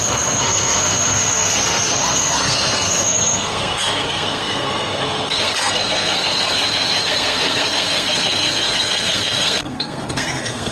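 Metal-lathe workshop machinery running with a steady high-pitched whine, and two sharp metal clinks about three and a half and five and a half seconds in as steel cylinder sleeves are set down; the noise drops about nine and a half seconds in.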